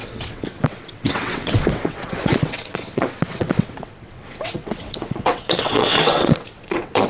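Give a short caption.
Handling noise: scattered sharp clicks, taps and rustling as toy cars and the phone are handled.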